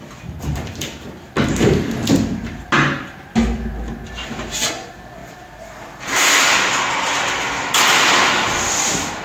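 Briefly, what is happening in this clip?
Thin sheet-metal signs and a screen-printing press being worked by hand: a few knocks and clunks, a dull thump.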